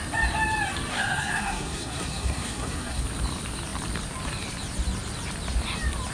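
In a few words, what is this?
rooster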